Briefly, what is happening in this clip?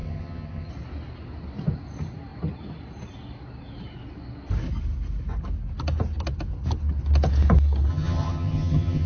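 Plastic rear seat header trim panel of a 2000 Ford Mustang being guided in behind the back seat and pressed onto its clips.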